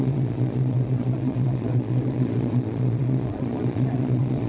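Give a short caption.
The Pratt & Whitney PW127 turboprop engines of an ATR 42-600 running at taxi power, heard inside the cabin as a steady, low propeller drone.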